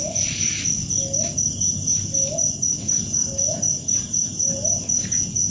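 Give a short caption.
Crickets chirping steadily in a fast, even pulse.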